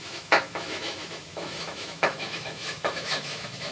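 Chalk writing on a blackboard: faint scratching of the strokes with a few short, sharper taps, about half a second in, a little after two seconds and around three seconds.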